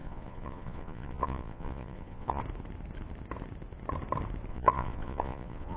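Pickleball rally: paddles striking the hollow plastic ball with sharp pops, some of them the ball bouncing on the hard court, coming about once a second and sometimes two in quick succession. A few short squeaks near the end.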